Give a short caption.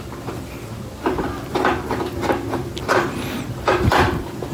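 A handful of sharp, irregularly spaced clicks and taps from a screwdriver, screws and wire connectors being handled against a gas water heater's metal casing and valve during reassembly.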